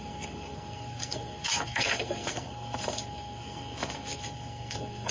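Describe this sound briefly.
Handheld disc-binding hole punch (Happy Planner type) snapping through paper-pack covers.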